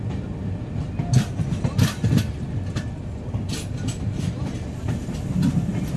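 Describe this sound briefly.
Express passenger train running on the rails, heard from aboard one of its coaches: a steady low rumble with sharp clicks and clacks of the wheels over rail joints.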